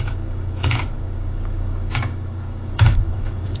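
A handful of separate keystrokes on a computer keyboard, the loudest about three seconds in.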